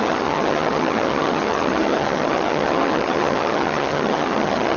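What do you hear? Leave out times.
Shallow river running steadily over stones, a continuous babbling rush of water. It opens with a brief, loud gurgling splash at the water's surface.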